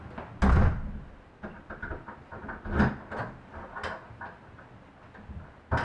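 A front door shutting with a sharp thud about half a second in, then a few light clicks and rattles from the door, typical of it being locked with a key.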